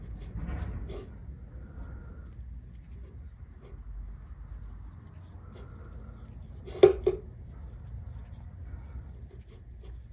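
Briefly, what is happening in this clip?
Soft rustling and scraping of yarn on a small 1.90 mm crochet hook as single crochet stitches are worked, over a faint low hum. A few short sharp clicks or knocks break in.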